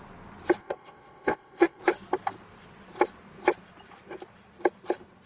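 Chef's knife cutting peeled raw potatoes into fries on a wooden cutting board: irregular knocks of the blade meeting the board, about two a second, starting about half a second in.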